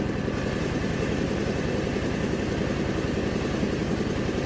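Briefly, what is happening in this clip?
Engine-driven rice milling machine running steadily, a dense, even mechanical drone with no changes in speed.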